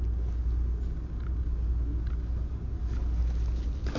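Steady low hum, with faint rustles of trading cards being handled and one sharp click near the end.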